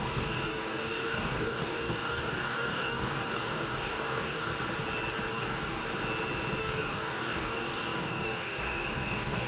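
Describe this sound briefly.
Electric hand mixer running steadily at speed, its beaters creaming butter and granulated sugar in a bowl, with a constant motor whine.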